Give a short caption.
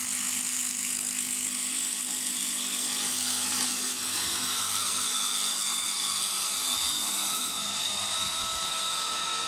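Automatic back-knife wood lathe spinning a wooden chair spindle as its long blade cuts it to shape: a loud, steady machine whine with the hiss of wood being cut.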